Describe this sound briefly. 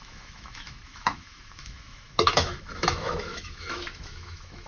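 Food frying in a pan over a steady sizzle while it is stirred, the utensil scraping and knocking against the pan.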